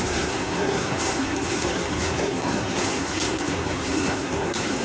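Hands rubbing and squeezing crumbly flour, curd and oil dough in a plastic bowl: faint soft rustling over a steady low hum, with a light click near the end.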